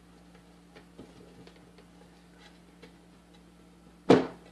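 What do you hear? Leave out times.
Small metallic clicks and ticks as the field coil of a vintage KitchenAid Model 3B mixer motor is worked loose from its housing by hand.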